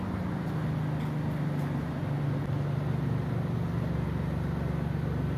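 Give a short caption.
An engine running steadily: a constant low hum that does not rise or fall.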